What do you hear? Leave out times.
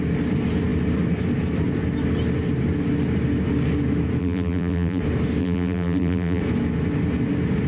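Steady cabin noise of an Airbus A350-900 taxiing, with its Rolls-Royce Trent XWB engines at taxi thrust: a low, even rumble carrying several held tones, with faint occasional clicks and rattles.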